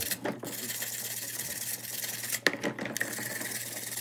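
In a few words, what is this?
scrub brush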